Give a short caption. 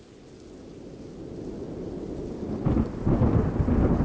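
Thunderstorm.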